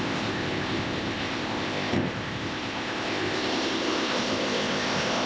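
Ford Ranger's Mazda-built 2.3 L inline-four engine idling steadily, just started after a coolant refill. A truck door shuts with a thump about two seconds in.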